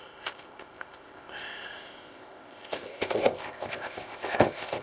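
Handling noise: a few light clicks, then from about three seconds in, hands rubbing and knocking on the hard plastic collector's-edition cowl box, with one sharper knock near the end.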